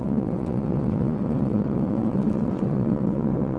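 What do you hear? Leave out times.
Steady road and tyre noise with a low engine hum, heard from inside a car's cabin while it drives along an expressway.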